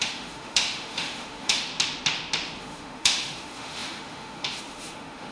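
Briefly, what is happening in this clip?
Chalk writing on a blackboard.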